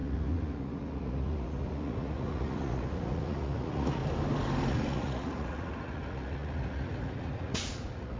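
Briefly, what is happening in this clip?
City street traffic.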